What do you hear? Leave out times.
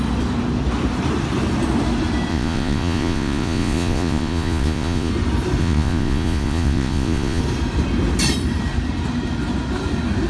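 Freight train cars rolling past at close range: a steady low rumble of steel wheels on rail, broken by irregular metallic clanks and bangs, with a faint wheel squeal now and then.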